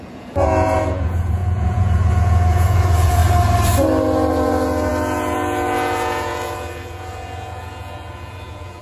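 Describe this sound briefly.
Diesel locomotive's multi-chime air horn sounding long blasts over the rumble of the passing train.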